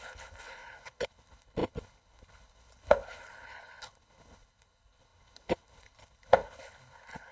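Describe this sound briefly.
Long knife slicing a smoked brisket across the grain on a wooden cutting board.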